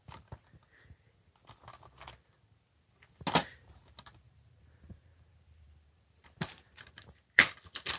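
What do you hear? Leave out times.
Plastic Blu-ray case being handled and turned over in the hand: scattered clicks, taps and short rustles.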